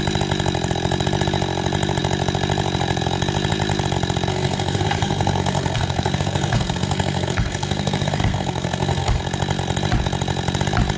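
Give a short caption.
Husqvarna 550 XP Mark II two-stroke chainsaw running steadily, cutting into spruce, with many small ticks over the engine note.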